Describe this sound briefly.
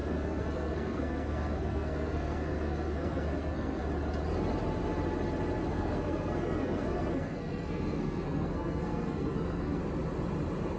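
A tractor's diesel engine idling steadily with a deep, even hum.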